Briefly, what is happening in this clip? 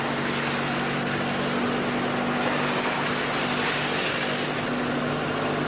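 A car driving, heard from inside its cabin: a steady mix of road and wind noise over a steady low engine hum.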